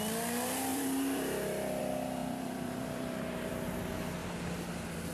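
Chevrolet Camaro ZL1's supercharged V8 accelerating hard, its note rising in pitch for about two seconds. The note then levels off and holds steady as the car pulls away.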